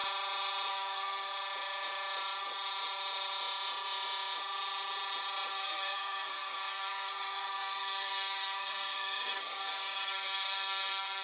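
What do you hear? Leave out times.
Scroll saw running and cutting thin wood, a steady whine with a hiss above it that goes on without a break.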